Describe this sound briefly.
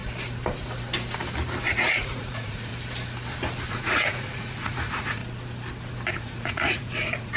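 Kitchen knife slicing and chopping fresh tomatoes on a wooden cutting board: scattered cuts.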